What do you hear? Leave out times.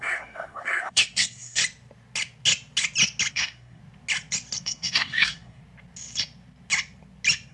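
Animal calls.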